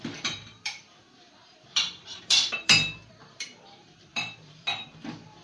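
Dishes and metal utensils clinking and knocking together in a kitchen sink: about ten sharp clinks with a brief ring, the loudest few coming close together about halfway through.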